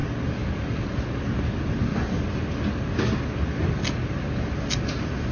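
Chinese cleaver slicing kabocha squash on a plastic cutting board: a handful of short sharp taps, irregularly spaced, as the blade cuts through and meets the board. Under them runs a steady low rumble, the loudest sound.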